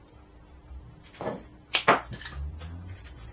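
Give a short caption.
Scattered sharp clicks and clacks of small hand tools being worked while coax cables are stripped and fitted with connectors.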